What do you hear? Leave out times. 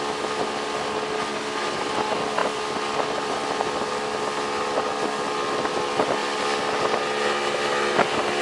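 30 hp Yamaha outboard running steadily at speed, driving an alloy long boat through short chop.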